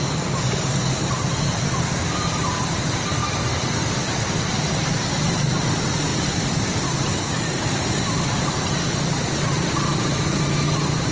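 Steady outdoor background hiss with a faint low hum under it, and no distinct event standing out.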